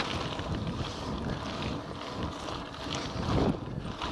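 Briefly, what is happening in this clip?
Wind rushing over the microphone and tyres running over a rough dirt and gravel trail at speed, with frequent short knocks and rattles from a Giant Anthem 2 27.5 cross-country mountain bike.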